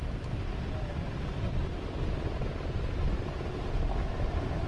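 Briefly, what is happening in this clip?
Steady low drone of a UHAC amphibious vehicle's engine and paddle tracks as it churns through the water.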